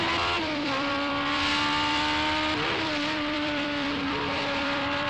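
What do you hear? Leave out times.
Onboard sound of a 1980 Formula One car's Ford-Cosworth DFV V8 at racing speed, a steady high engine note held long between a few gear changes.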